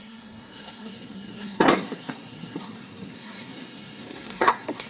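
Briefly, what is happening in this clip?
Fallen branches and brush being raked and gathered: rustling, scraping and snapping of dry sticks.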